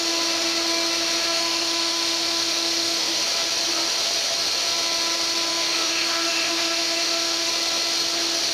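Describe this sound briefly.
Mini CNC router spindle running steadily, its 4 mm D4 R1 carving bit milling a relief into a wooden board. It makes a steady whine of several even tones over a high hiss of cutting.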